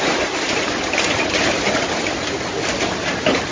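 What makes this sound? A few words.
wind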